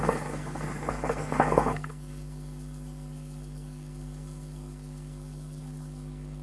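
Water in a hookah base bubbling as smoke is drawn through it, for about two seconds. It then stops, leaving only a steady low electrical hum.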